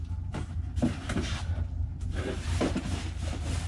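Cardboard box being handled as its lid flap is opened: several short scrapes and knocks of cardboard, the loudest about a second in and near the end.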